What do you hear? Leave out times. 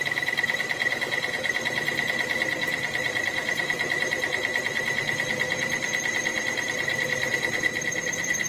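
Metal lathe turning a repaired splined truck driveshaft.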